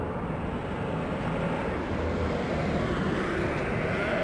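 Steady rumbling noise, strongest in the low end, with a faint tone that rises slightly near the end.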